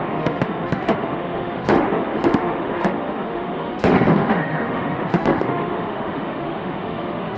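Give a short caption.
Aerial fireworks shells bursting overhead.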